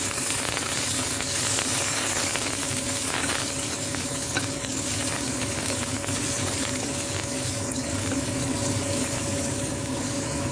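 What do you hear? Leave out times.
Oil sizzling in a wok as food is stir-fried with a wooden spatula, over a steady low hum.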